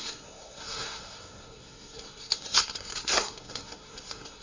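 Foil wrapper of a Topps Mini baseball card pack crinkling and tearing as it is ripped open. There are a few sharp crackles, loudest between about two and a half and three and a half seconds in.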